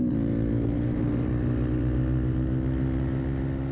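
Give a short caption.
Dirt bike engine running at riding speed, heard close from the bike itself.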